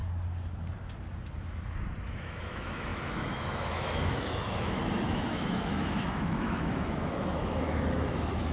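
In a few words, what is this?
traffic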